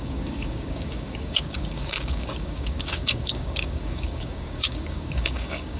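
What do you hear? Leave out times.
Close-up chewing and biting of food.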